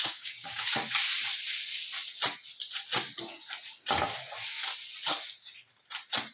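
Knife slicing through a raw bitter gourd held in the hand: short crisp cuts at an uneven pace of one or two a second.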